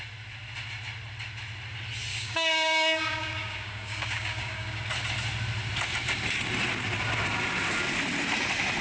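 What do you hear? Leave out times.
Passenger train approaching and passing close by: the locomotive's engine hum grows louder.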